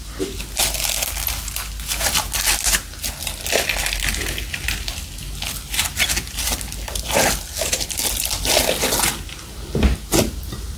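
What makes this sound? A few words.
slime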